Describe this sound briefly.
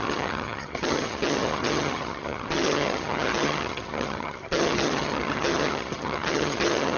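Daytime fireworks: several loud whistles gliding up and down in pitch over a hiss of sparks.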